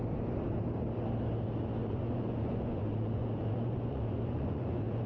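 A single-engine light aircraft's piston engine and propeller running steadily in cruise, heard on board, with a low hum over a rushing air noise.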